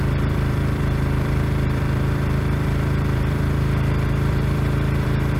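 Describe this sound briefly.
Ducati Scrambler 1100's air-cooled L-twin engine through a Termignoni exhaust, running steadily while the bike cruises.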